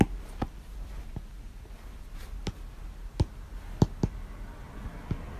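A stylus tapping on an iPad's glass screen: about eight light, sharp clicks at irregular intervals.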